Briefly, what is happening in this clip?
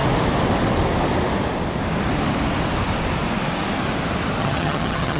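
Rushing water of Icicle Creek, a mountain river running white over rapids: a steady, even rush.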